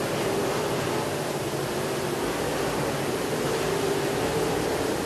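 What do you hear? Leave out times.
A pack of dirt late model race cars running laps on a dirt oval. Their engines make a steady drone that swells and fades slowly as the cars circle.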